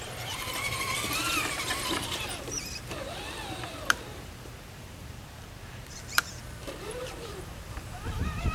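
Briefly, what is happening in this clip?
Electric RC scale crawler trucks' motors and gearboxes whining, the pitch rising and falling with the throttle as they crawl over sand.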